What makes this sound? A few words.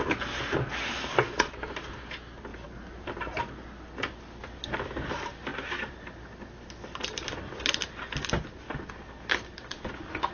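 tape rubbing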